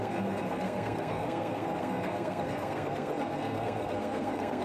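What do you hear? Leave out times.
Electric household sewing machine running steadily, zigzag-stitching two pieces of leather together.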